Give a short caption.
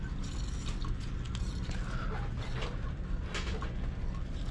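Steady low machinery hum, with scattered light clicks and taps of a brass valve and pipe fittings being handled and spun onto a threaded pipe by hand.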